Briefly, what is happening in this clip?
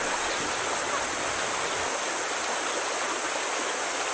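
Steady rushing of running water, as of a stream, unbroken throughout.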